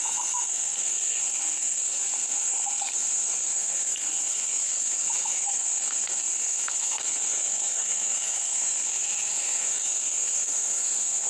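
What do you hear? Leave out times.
Outdoor insect chorus: one steady high-pitched drone.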